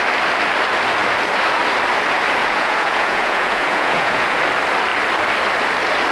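Stand-up comedy audience applauding steadily.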